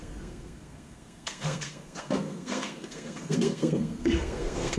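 Irregular short knocks and scrapes of hand tools and materials being handled, starting about one and a half seconds in after a quiet moment.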